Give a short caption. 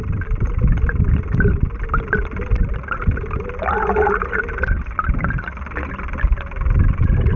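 Bladed jigs (chatterbaits) retrieved underwater, their blades vibrating in a fast low buzz, heard through the water.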